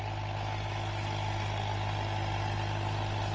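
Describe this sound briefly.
Farmtrac 60 tractor's diesel engine running steadily while pulling a tine cultivator through the soil, growing gradually louder.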